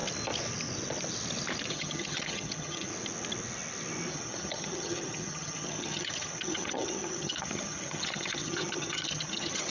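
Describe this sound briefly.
A steady high-pitched insect drone runs under scattered sharp clicks and knocks.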